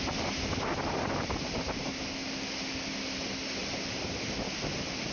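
Wind buffeting the microphone over the rush of churned sea water in a moving ship's wake, with a steady low hum from the ship running under way.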